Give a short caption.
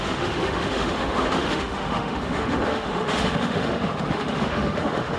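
Steam traction engine working, a continuous dense mechanical clatter.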